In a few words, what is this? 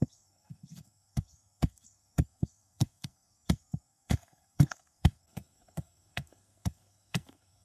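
chopping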